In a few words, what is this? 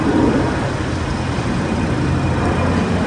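car engine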